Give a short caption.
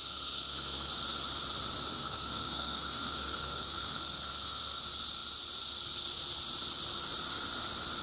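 Dense chorus of periodical cicadas (the 2013 Brood II emergence): a loud, steady, high-pitched shrill hiss with a fainter lower drone beneath it.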